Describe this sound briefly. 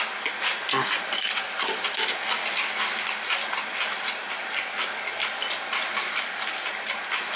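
Close-up eating sounds: steady chewing with small wet mouth clicks, and now and then a sharper clink of utensils against dishes.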